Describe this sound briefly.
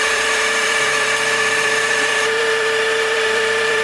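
Kärcher FC cordless wet floor cleaner switched on in its parking station for the roller self-cleaning cycle.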